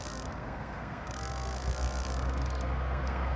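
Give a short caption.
Spinning reel being cranked to retrieve a jigged lure, its gears making a fast fine ticking in three spells with short pauses between them. A steady low rumble lies underneath.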